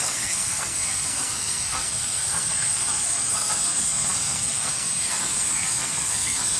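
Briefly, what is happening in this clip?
Outdoor ambience with a steady high-pitched insect drone, small crackling ticks scattered through it, and a low rumble underneath.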